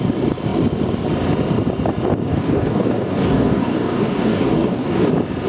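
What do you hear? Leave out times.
Steady engine drone and wind rush heard from on board a motorcycle riding at an even speed along a road.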